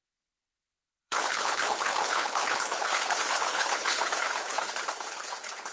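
Audience applauding: many hand claps start abruptly about one and a half seconds in, loud at first, then gradually die away.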